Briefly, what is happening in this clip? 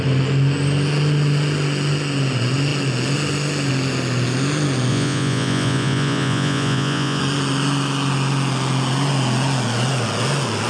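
Turbocharged diesel engine of a John Deere hot farm pulling tractor at full throttle under load while dragging a sled, with a steady high turbo whine over the engine note.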